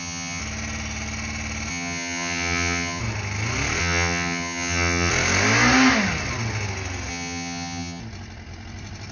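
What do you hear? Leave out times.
1993 Suzuki RF400's inline-four engine, with 76,000 km on it, idling and being revved.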